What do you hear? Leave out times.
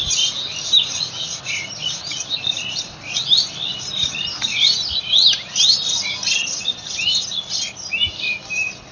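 A hand knife shaving the bark of a date palm trunk to open the tapping face for sap.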